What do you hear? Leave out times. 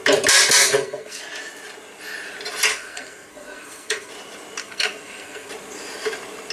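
Metal clinks and taps of a wrench and metal tubing handled against a compressor pump head and its fittings.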